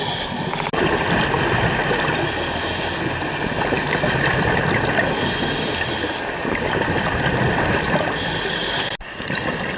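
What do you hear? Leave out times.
Scuba diver breathing through a regulator underwater.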